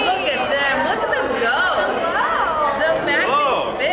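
Indistinct talking and chatter from several voices, with no other distinct sound.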